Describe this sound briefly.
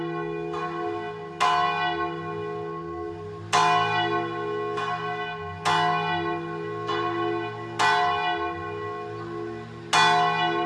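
The largest church bell, tuned to F3 and cast by Lera, ringing a distesa (full swing): the clapper strikes as the bell swings up. The strokes start faint and sparse and grow louder and more regular.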